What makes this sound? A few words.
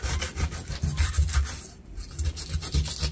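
knife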